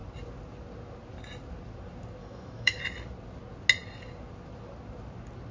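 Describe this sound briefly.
Metal cutlery clinking against a plate: a few separate sharp clinks with a short ring.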